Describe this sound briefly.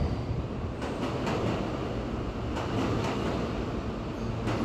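Subway trains running into underground stations: a steady rumble with high wheel squeal on and off.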